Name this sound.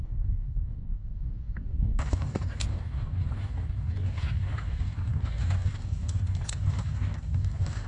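wind and water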